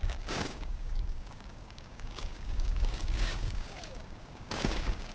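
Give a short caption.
Wind buffeting the microphone in a low rumble, with plastic compost bags crinkling and scraping on wet paving slabs in several bursts as they are grabbed, dragged and lifted.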